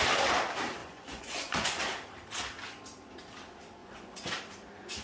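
A loud rustle just after the start, then a few softer scuffs and rustles spaced roughly a second apart: footsteps and rustling on plastic dust sheets strewn with stripped wallpaper.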